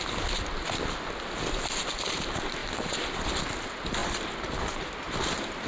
大竹溪, 達仁鄉台東縣 - Follow the Aboriginal Hunters
Stream sound, Follow the Aboriginal Hunters walking along the old trail, Footsteps, goat